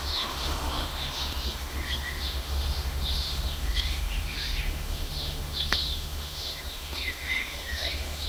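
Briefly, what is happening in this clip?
Small birds chirping again and again in quick short calls over a constant low rumble of outdoor background noise.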